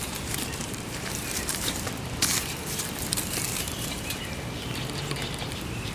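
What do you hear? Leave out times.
Whole Vidalia onions sizzling and crackling on hot charcoal briquettes: a steady hiss broken by many irregular sharp clicks and pops.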